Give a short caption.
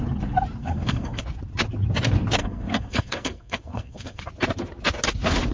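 Markers and crayons colouring on paper laid on a wooden table: irregular quick taps and scratches of the tips on the paper.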